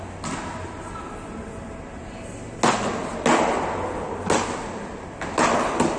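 Beach tennis paddles striking the ball in a rally: a series of sharp pops about once a second, starting about halfway through, each echoing in a large hall.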